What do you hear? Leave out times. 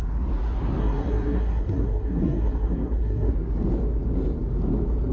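Wind buffeting a bike-mounted camera's microphone while riding at speed: a loud, steady low rumble mixed with tyre and road noise, broken by scattered sharp clicks from bumps in the road.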